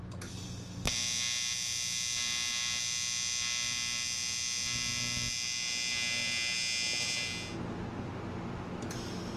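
TIG welding arc on aluminium, a steady electrical buzz. It strikes about a second in, runs for about six and a half seconds, stops, and strikes again near the end.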